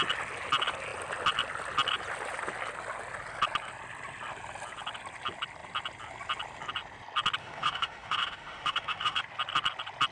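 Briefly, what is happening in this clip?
Rice-field frog calling.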